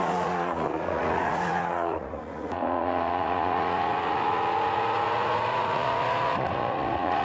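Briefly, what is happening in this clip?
Ford Mustang Shelby GT350's 5.2-litre flat-plane-crank V8 driven hard on a track.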